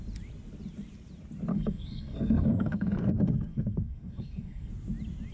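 A bass being landed into a kayak: splashing and thrashing as it comes out of the water, loudest between about one and a half and three and a half seconds in.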